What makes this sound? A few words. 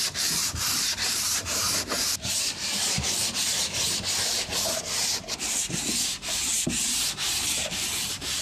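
hand sanding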